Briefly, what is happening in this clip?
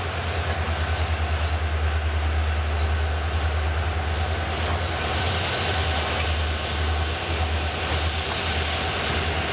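WDG-4 diesel-electric freight locomotive passing close while hauling a goods train: a steady deep engine rumble with the noise of wheels rolling on the rails.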